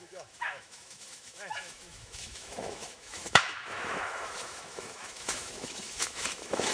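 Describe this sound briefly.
Hunting dogs barking and beaters calling out as they push through brushwood, with dry leaves and twigs rustling.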